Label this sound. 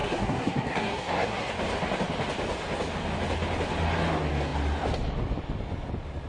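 passenger train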